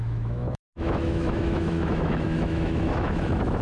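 A small boat's outboard motor running steadily at speed, with wind on the microphone and water rushing and splashing past the hull. Under a second in, a brief silent gap breaks off a low steady hum before the motor sound begins.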